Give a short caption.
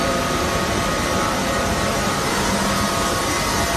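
High-speed paper rewinder running, winding a roll of brown kraft paper: a steady, even machine noise with a few faint steady tones humming through it.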